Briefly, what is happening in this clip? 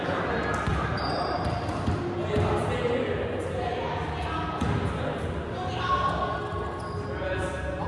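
Volleyball being struck during a rally.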